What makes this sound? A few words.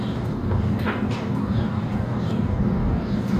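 bird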